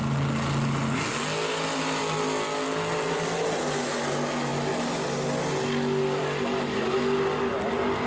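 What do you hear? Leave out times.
Two drag-race launches by pairs of muscle cars. Engines hold steady revs on the line.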